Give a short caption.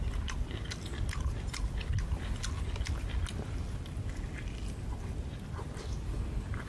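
A person eating, close to the microphone: biting and chewing.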